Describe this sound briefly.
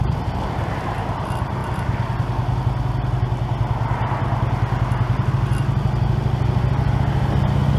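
Harley-Davidson Road King's V-twin engine running steadily while cruising in freeway traffic, heard from the rider's seat.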